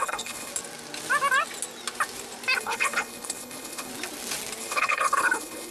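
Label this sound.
cat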